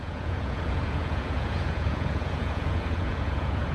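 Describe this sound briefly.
Large truck fire burning, heard as a steady low rumble.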